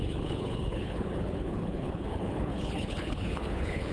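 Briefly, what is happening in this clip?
Go-kart engine running hard, heard from on the kart, its pitch rising and falling as the kart slows and accelerates through the corners, over a heavy steady low rumble.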